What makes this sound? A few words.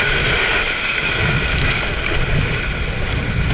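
ski bike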